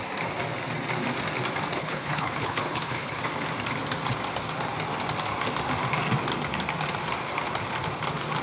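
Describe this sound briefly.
Märklin model train running along metal track.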